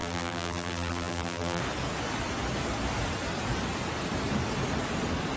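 Fast-flowing floodwater rushing through a street: a steady, unbroken rushing noise.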